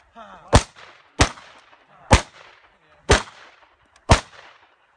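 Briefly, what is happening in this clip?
Rifle fire on a range.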